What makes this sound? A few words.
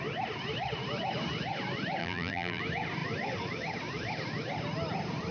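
siren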